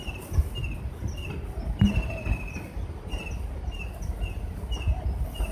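A small songbird repeating a short, high, slightly falling call note about twice a second, with one longer drawn-out note about two seconds in. A single sharp knock sounds at that same moment.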